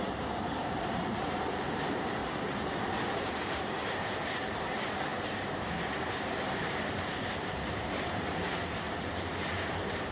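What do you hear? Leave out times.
Budapest Metro Line 1 train running through the tunnel: a steady, loud rumble of wheels on rail and running gear, with a few faint clicks.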